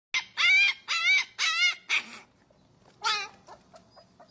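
Husky puppy crying in high, wavering yelps: four in quick succession, one more about a second later, then fainter short yips.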